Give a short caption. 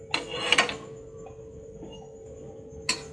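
Perforated metal skimmer clinking and scraping against an aluminium kadhai as fried mathri are lifted out of the oil, about half a dozen separate clinks over a faint steady hum.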